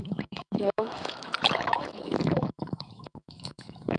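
Muffled water sloshing and gurgling around a phone sealed in a waterproof case as it is dipped in and out of pool water. The sound is choppy and cuts out briefly several times.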